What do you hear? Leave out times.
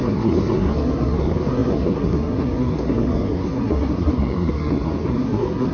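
Container freight wagons rolling past on the rails.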